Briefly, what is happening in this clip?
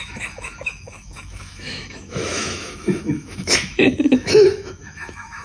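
People laughing softly and breathily.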